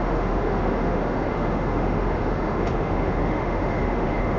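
Steady rushing cabin noise aboard an Airbus A350, a dense even roar, with one faint click about three seconds in.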